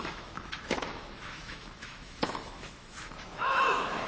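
Tennis ball struck by rackets in a rally on a clay court: three sharp hits, the second less than a second after the first and the third about a second and a half later, with fainter ball bounces between them. Near the end a burst of voices rises as the point ends.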